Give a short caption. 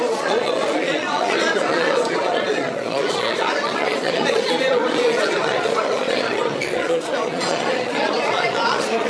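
Many people talking at once in a large hall: a steady, overlapping chatter with no single voice standing out.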